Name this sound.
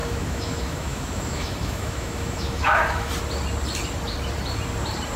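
dog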